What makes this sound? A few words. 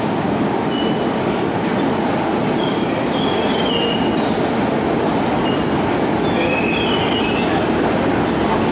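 subway train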